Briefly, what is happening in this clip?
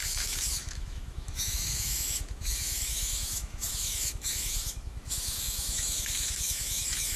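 Aerosol spray paint can spraying.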